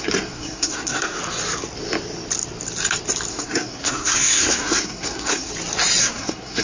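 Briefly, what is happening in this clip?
A person eating by hand, chewing and biting with a crunch now and then, with irregular short smacks and clicks of the mouth.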